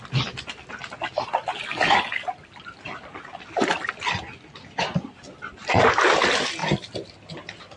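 Dog vocalising several times, the loudest and longest call about five and a half seconds in.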